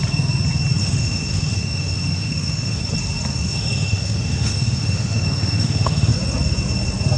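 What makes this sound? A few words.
vehicle engine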